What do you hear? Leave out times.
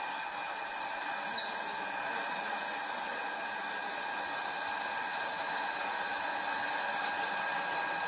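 CXF-W40 CNC turning-and-milling lathe running a cut: a steady high-pitched machine whine over the hiss of coolant spray.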